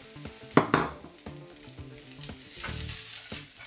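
Vegetables frying in a non-stick pan as zucchini sticks are tipped in on top of onions and carrots and stirred with a spatula: a sizzling hiss, two sharp knocks about a second in, and the sizzle growing louder near the end as the zucchini is tossed.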